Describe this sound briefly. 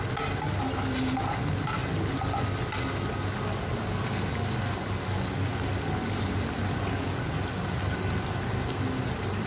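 Pan of vegetable stew simmering and sizzling steadily.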